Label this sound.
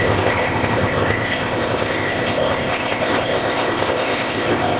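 drilling rig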